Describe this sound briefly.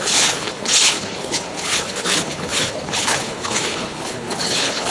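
A straightedge scraping across packed green moulding sand in a casting flask, striking off the excess to level the mould. Irregular rasping strokes.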